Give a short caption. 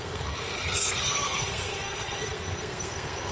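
Electric motors and gear drives of scale RC crawler trucks whining as they drive through grass, the pitch rising and falling with the throttle and swelling louder as trucks pass close.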